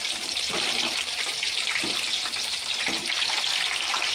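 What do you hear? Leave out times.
Battered ridge gourd pakoras deep-frying in hot oil, a steady hiss of bubbling with crackles.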